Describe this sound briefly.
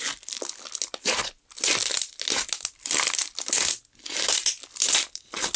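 Clear green slime with cube-shaped pieces mixed in, worked by hand: stretched, squeezed and poked, giving dense, irregular crackling, popping and squishing.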